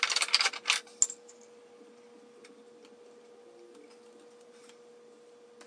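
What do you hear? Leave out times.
Scattered metallic clicks and clinks of hand tools and engine parts being handled.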